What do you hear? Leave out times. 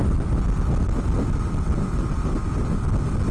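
Loud, steady wind buffeting on the microphone, with the single-cylinder engine of a 2016 KLR650 running at freeway speed underneath, a faint steady engine tone.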